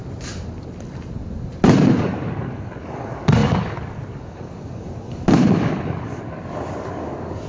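TB107 Two-Faced 500-gram aerial firework cake firing its shots: four loud booms about two seconds apart. Each boom trails off in a rumbling echo.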